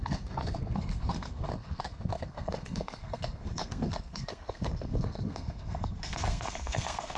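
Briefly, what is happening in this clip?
Horses' hooves clip-clopping steadily as several ridden horses move together in a group.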